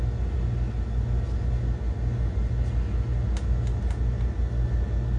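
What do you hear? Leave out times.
Opened BenQ HT1075 DLP projector running: a steady low hum from its cooling fans and spinning color wheel.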